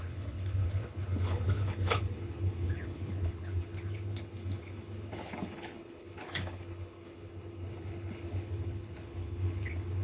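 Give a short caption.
Quail in a wire cage scratching and pecking, giving light pattering and scattered sharp taps.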